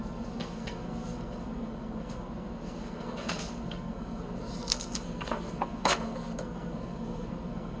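Steady low room hum with a handful of scattered light clicks and knocks, the sharpest about six seconds in.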